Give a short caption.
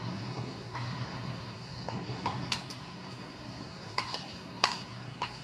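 A metal spoon scraping and tapping a plastic mixing bowl while emptying spice marinade onto chicken.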